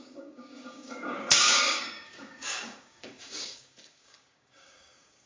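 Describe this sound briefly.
A weightlifter breathing hard after a heavy deadlift.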